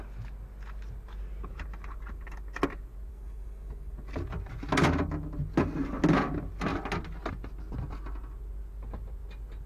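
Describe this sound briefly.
Land Rover Defender seat box being opened.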